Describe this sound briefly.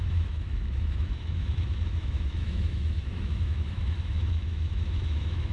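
Ducati Multistrada motorcycle under way at a steady pace: the engine runs continuously under a heavy, even rush of wind and road noise on the onboard microphone.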